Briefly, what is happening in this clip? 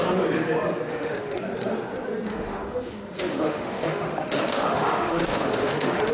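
Murmured background conversation, with poker chips clicking again and again as a player shuffles a stack of them in his hand.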